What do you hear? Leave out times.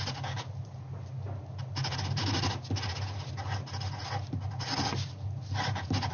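Pencil writing on paper: irregular scratching strokes in short runs with brief pauses between them, over a steady low hum.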